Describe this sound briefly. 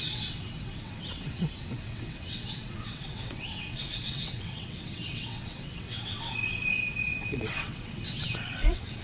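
Wild birds chirping and calling.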